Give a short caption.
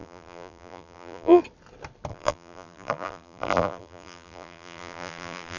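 Close-up eating sounds.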